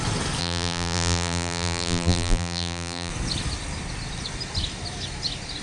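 Outdoor ambience: a steady low rumble with a couple of knocks a little over one and a half seconds in, under small birds chirping in short, high, repeated notes.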